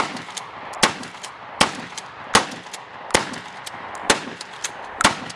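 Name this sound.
shotgun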